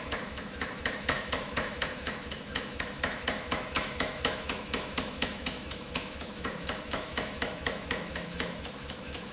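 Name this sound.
power hammer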